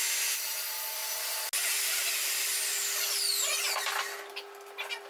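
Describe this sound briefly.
Bench grinder running with a steady hum while a steel plane blade is ground against its wheel, giving a loud hiss.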